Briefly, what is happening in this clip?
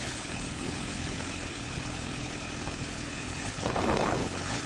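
Kawasaki Ninja H2's supercharged inline-four running at low road speed, heard close up from the bike.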